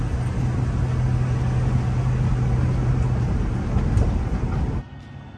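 1970 Ford Club Wagon van driving, heard inside the cab: a steady low engine hum under loud road and wind noise, the hum easing about three and a half seconds in. About five seconds in, the sound cuts sharply to a quieter outdoor scene, where a low engine hum slowly grows louder.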